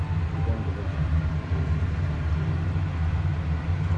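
Kitchen range hood exhaust fan running noisily: a steady low hum with an even rush of air.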